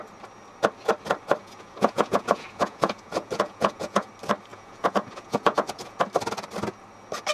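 Kitchen knife mincing an onion on a cutting board, sped up: a rapid run of sharp chopping taps, about three or four a second, quickening near the end.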